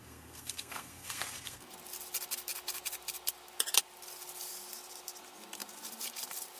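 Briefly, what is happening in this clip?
Handling noises from opening a plastic bubble mailer: the padded envelope crinkling and being cut with scissors.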